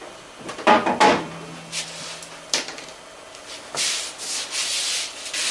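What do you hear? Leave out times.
Hands handling a PC tower case.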